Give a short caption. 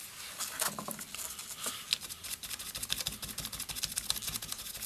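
A sponge loaded with ink dabbed rapidly on cardstock paper: a faint, quick run of soft pats and light rubs.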